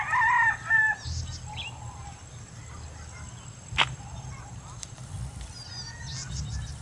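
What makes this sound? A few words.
rooster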